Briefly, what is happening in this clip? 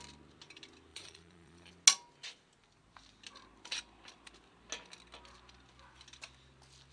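A Precision Instruments 1-inch drive click-type torque wrench checking the torque on semi truck lug nuts.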